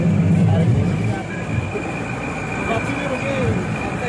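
A jeep engine running on a mountain dirt track: a low rumble, heaviest in the first second and a half, under a steady high whine, with indistinct voices in the background.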